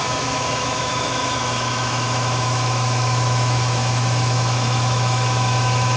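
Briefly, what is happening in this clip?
MAHO milling machine running: a steady low motor hum with a steady high whine over it. The hum grows stronger and eases off several times.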